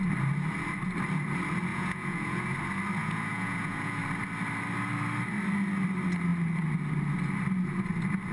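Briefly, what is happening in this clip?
A dirt-track race car's engine, heard from on board and loud throughout. Its pitch falls and climbs again several times as the driver lifts for the turns and gets back on the throttle out of them.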